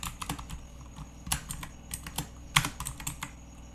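Typing on a computer keyboard: a run of irregular key clicks, a few struck harder than the rest, stopping shortly before the end.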